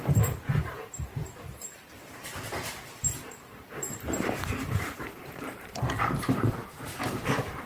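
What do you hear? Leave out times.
Two German Shepherds playing together, making irregular bursts of dog noises.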